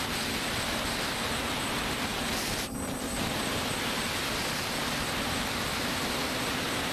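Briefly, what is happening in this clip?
The six electric motors and propellers of a DJI Flamewheel F550 hexacopter in flight, heard from its onboard GoPro as a loud, steady buzz and rush of air.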